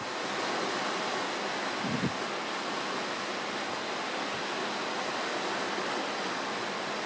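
Steady rushing of water, with a brief low thump about one and a half seconds in.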